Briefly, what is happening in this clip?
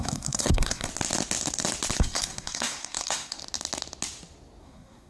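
Korsar-4 firecracker with a crackle effect going off. Its fuse hisses.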